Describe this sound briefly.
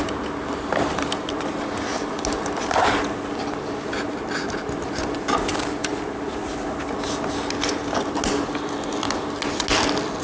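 Self-adhesive banner vinyl being weeded by hand: the waste film is peeled off its backing paper in irregular crackling, tearing pulls, with scattered sharp ticks and rustles of the sheet.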